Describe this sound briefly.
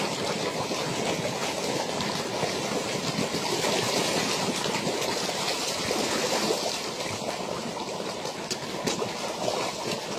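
Water splashing and slurping as a dense shoal of carp churns and feeds at the surface.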